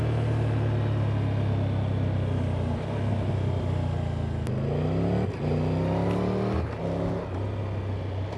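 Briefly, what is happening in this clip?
Triumph Tiger 1200's inline three-cylinder engine through its stock exhaust, heard from the saddle while riding.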